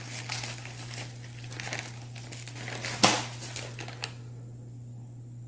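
Plastic packaging crinkling as it is handled, with one sharp click a little after three seconds in.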